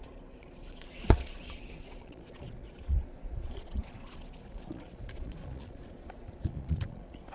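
Knocks and thumps in an aluminium fishing boat as gear and a landed bream are handled, with two sharp knocks, about one and a half seconds in and near the end, the loudest. A faint steady hum stops about halfway.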